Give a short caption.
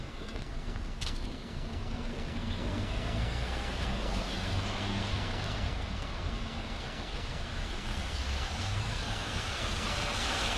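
Car tyres hissing on a rain-wet street as a vehicle passes.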